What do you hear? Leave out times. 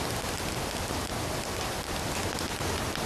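Scattered sharp crackles and pops, about a dozen at irregular intervals, over a steady low hiss.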